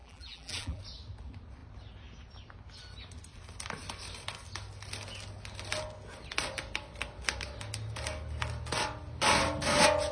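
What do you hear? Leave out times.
A plastic adhesive mesh stencil being peeled off a painted metal milk can.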